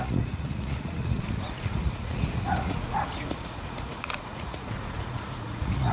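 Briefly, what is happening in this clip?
Horse's hoofbeats on a gravel lane as it is led in hand, a series of irregular thuds and small clicks.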